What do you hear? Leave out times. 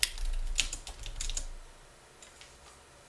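Typing on a computer keyboard.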